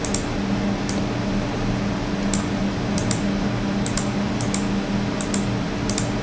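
Computer mouse clicking about a dozen times at irregular intervals while menu items are picked, over a steady low hum.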